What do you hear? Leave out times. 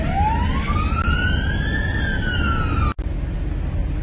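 Engine and tyre noise inside a moving van's cab: a steady low rumble.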